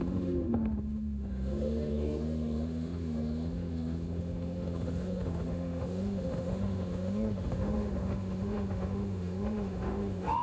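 Mid-mounted turbocharged Honda F20B four-cylinder running at a steady pace while driving over sand, heard from the open, windshield-less cabin; its pitch wavers slightly up and down. Near the end a short high-pitched tone falls in pitch.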